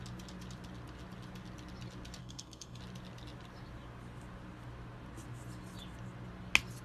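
Rapid light clicking and tapping of painting tools against a plastic paint palette for the first few seconds, then one sharp, loud click near the end as a bottle of acrylic craft paint is handled.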